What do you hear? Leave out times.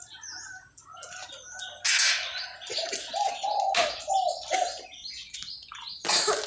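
Doves cooing in short, repeated phrases, with bumps and rustling from the dog-mounted camera as the dog moves.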